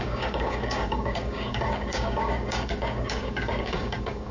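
A run of light, sharp clicks and taps, several a second at uneven spacing, over a faint low steady hum.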